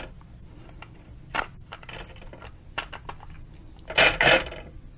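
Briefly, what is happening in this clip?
Scattered clicks and taps of hard plastic as hands work a wheel back into the wheel well of a plastic AMT 1961 Impala model car.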